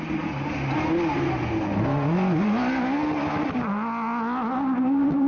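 Rally car engine revving hard, its pitch climbing and dropping repeatedly as the driver changes gear and lifts off.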